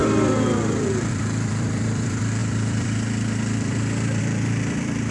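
Engine of a motorized bangka (outrigger boat) running steadily at an even pitch, a low droning hum.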